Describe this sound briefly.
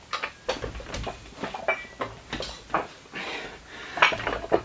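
Plate-loaded adjustable dumbbells being handled and hoisted, their iron plates clanking and clinking together in a series of irregular sharp knocks.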